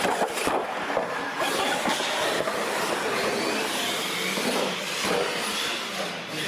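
Radio-controlled monster trucks racing at full speed: a steady whir of motors and drivetrains with tyre noise on the concrete floor, and a few knocks in the first second or so as a truck bounces off the line.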